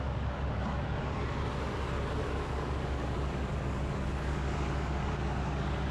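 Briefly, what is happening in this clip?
XCMG XE210i crawler excavator's diesel engine running steadily, with a few light knocks.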